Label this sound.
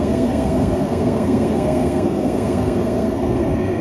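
aircraft turbine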